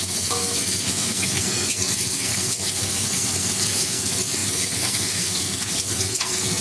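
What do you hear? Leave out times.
Vegetable pieces frying in hot oil in a metal kadai, a steady sizzle, with short clicks of the spatula stirring against the pan now and then.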